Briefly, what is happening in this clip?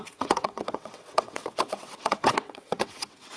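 A Samyang lens being fitted and screwed onto a camera mount by hand, giving a string of irregular small clicks and scrapes.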